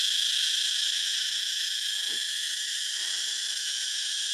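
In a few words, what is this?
cicada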